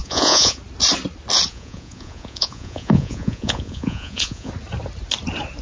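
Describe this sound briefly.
A person slurping noodles.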